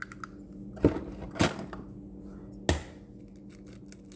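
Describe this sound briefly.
Eggs being cracked into a glass mixing bowl: a few sharp taps and cracks of shell against the bowl.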